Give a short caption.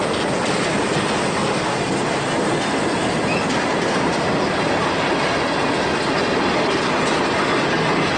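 Freight train of boxcars and autorack cars rolling past close by: a steady, loud rumble of steel wheels on the rails.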